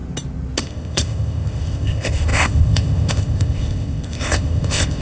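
Knife cutting mutton snapper on a wooden cutting board: irregular sharp taps of the blade on the board, with scraping as the knife saws through the fish.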